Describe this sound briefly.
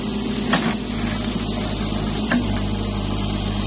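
Case backhoe loader's diesel engine running steadily while the backhoe arm digs.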